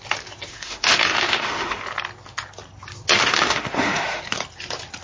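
Raccoons chewing and crunching food on a wooden deck, in two noisy spells of crunching about a second in and again around three seconds in, with scattered clicks between.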